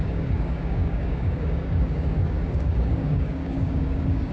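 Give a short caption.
Scania R tractor unit's diesel engine idling steadily, a constant low hum with an irregular low rumble underneath.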